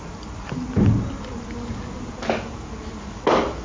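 Handling noise: three separate knocks and thumps as the phone is picked up and moved away from a plate. The first is a low thump about a second in, and the sharpest and loudest comes near the end.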